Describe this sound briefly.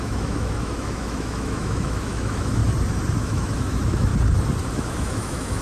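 A car driving along a road: a steady low rumble of tyres and engine, heard from the moving vehicle.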